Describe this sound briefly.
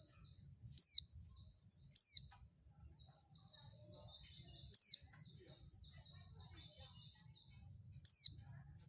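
Female white-eye (pleci) calling.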